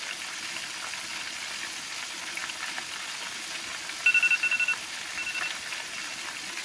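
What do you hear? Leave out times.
Chicken pieces deep-frying in a pot of hot oil.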